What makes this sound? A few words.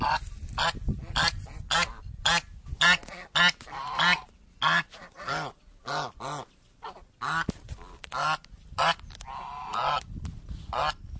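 goose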